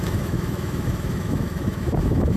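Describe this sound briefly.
Small motorcycle engine running while riding along a road, with uneven rushing wind noise on the microphone that swells and eases.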